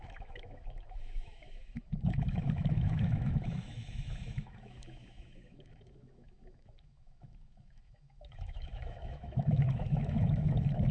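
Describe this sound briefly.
Scuba diver breathing through a regulator underwater: bubbly exhalations with a low rumble and hiss alternate with quieter inhalations in slow repeating cycles.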